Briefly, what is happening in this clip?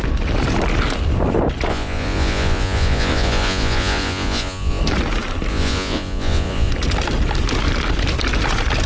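Mountain bike ridden fast down a dry dirt singletrack, heard from a chest-mounted action camera: wind buffeting the microphone, tyres rolling over dirt, and the bike clattering and knocking over bumps.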